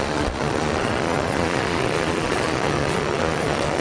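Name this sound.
traffic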